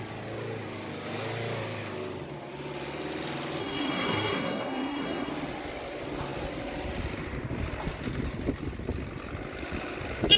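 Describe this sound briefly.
Tata Intra V30 pickup's diesel engine running as the truck drives up and passes close by.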